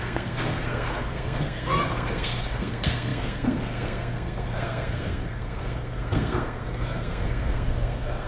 將軍漁港海鮮魚市, Jiangjun Dist., Tainan City - Seafood fish market
In the Seafood fish market, Birds sound, Finishing the goods